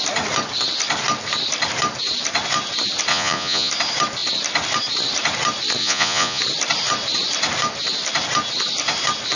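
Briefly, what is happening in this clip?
High-speed face mask earloop welding machine with automatic feeder running continuously: a dense mechanical clatter of clicks from the feed and transfer mechanism.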